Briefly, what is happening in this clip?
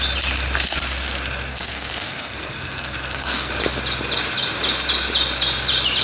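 Rustling and a few sharp clicks in forest-floor leaf litter as a tarp stake is worked into the ground.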